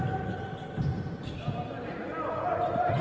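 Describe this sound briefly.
Basketball bouncing on an indoor court during a game, repeated thuds, with players' shouts echoing around a large gym.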